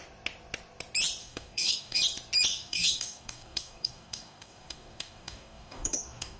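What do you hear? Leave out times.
A caged masked lovebird chirping: sharp, high-pitched chirps and clicks in quick bursts with short pauses between, some bursts fast runs of several calls.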